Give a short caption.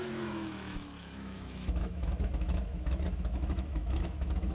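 Open sports-racing car's V8 with velocity-stack intakes running in the paddock.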